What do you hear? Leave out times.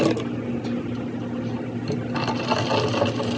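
Thick fresh juice pouring from a jar into a glass bottle, with a faint steady hum behind and a few light knocks of glass.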